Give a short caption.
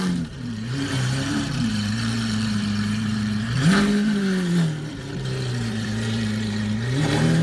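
Lamborghini Aventador SVJ's naturally aspirated V12 with an aftermarket Ryft exhaust, idling and revved again and again in short throttle blips. There are a dozen or so revs, each rising and falling quickly back to idle, loud throughout.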